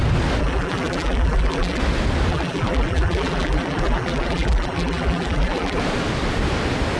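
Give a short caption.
Rushing river rapids in high water, a steady roar of churning water over rocks.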